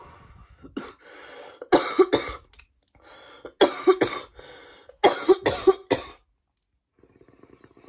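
A person coughing hard in three fits of several coughs each, about one and a half, three and a half and five seconds in, after a hit from a dab rig. A softer breathy sound comes before the first fit and returns near the end.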